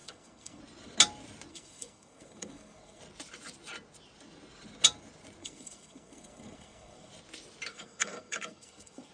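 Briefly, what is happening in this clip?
Brake caliper piston wind-back tool's threaded force screw being turned by hand with its T-handle to push the piston back into the caliper.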